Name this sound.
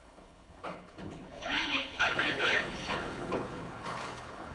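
voice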